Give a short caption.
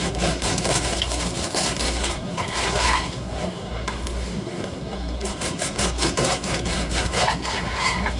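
Serrated bread knife sawing through a loaf of homemade sourdough bread on a wooden cutting board, in three bouts of quick back-and-forth strokes.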